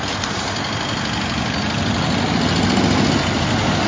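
Low engine rumble, slowly growing louder.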